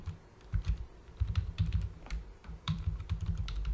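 Typing on a computer keyboard: an irregular run of key clicks with a couple of short pauses between bursts.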